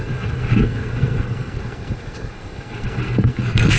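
Low, steady wind rumble on a chest-mounted camera's microphone, with a few short knocks and a louder burst of rustling and handling noise near the end as hands move right in front of the camera.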